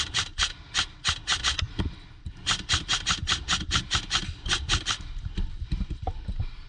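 Airsoft guns firing in quick semi-automatic shots, about five or six sharp cracks a second, in two runs with a short pause about two seconds in, over a low steady rumble.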